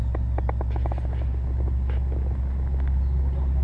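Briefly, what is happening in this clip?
Steady low machine hum.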